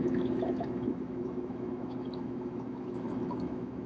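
A shaken cocktail strained from a stainless steel shaker tin into a tall glass: a faint, thin stream of liquid pouring, with a few small ticks, over a steady low hum.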